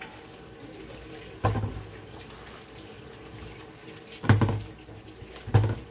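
Kitchen tap running steadily over oranges in a stainless-steel sink as they are rubbed clean by hand. Four dull thuds mark washed oranges being dropped into a plastic bowl, and these thuds are louder than the water.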